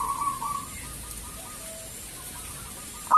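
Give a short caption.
Zebra dove (perkutut) cooing.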